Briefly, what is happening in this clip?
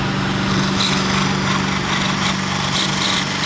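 A farm stock diesel pulling tractor's engine running hard at steady high revs during a sled pull.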